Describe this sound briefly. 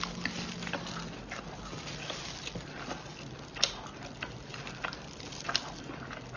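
Close-up eating sounds as meat is bitten and torn from a roasted rib bone: chewing, smacking and wet mouth clicks, with disposable plastic gloves crinkling. The clicks come irregularly, with a few louder snaps later on.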